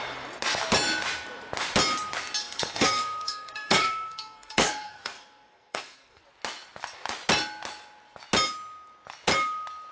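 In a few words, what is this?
gunshots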